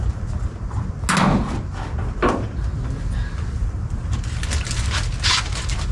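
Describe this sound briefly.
Plastic hood protector knocking against a pickup's sheet-metal hood as it is pressed into place for a test fit.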